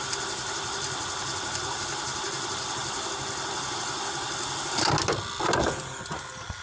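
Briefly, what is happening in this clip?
VCR fast-forwarding a tape: a steady whir from the transport motor and spinning reels.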